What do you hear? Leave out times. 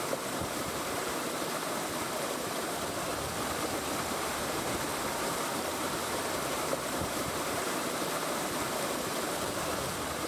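Water running fast along a concrete irrigation channel, a steady gurgling flow.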